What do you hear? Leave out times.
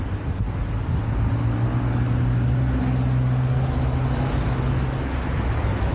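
A motor vehicle's engine humming steadily over road noise.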